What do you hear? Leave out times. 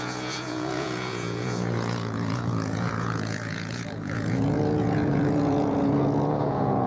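Racing motorcycle engine on a beach sand track, its note rising and falling as the rider accelerates and backs off around the course.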